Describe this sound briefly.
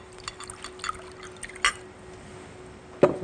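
Scattered light clicks and taps.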